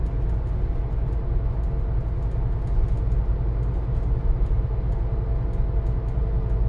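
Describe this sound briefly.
Scania N250UD double-decker bus under way, its five-cylinder diesel engine running at a steady pace with a low rumble and road noise, heard inside the lower deck.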